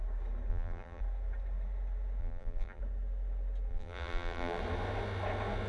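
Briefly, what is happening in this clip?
Mitsubishi Lancer Evolution X rally car's turbocharged four-cylinder engine running, heard from inside the stripped, caged cabin: a low steady drone with scattered rattles.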